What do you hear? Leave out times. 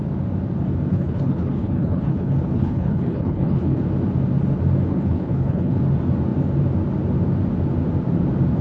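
Twin-turbo 5.2-litre V10 idling on the dyno right after a full-power pull.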